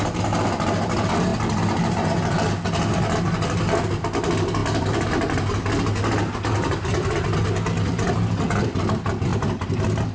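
Race car engines running steadily, a continuous loud drone with a rough, rattly edge.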